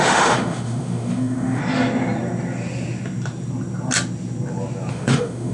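LEGO plastic bricks being handled and pressed together on a tabletop: a brief rustle about half a second in, then two sharp clicks a little over a second apart near the end, the second louder.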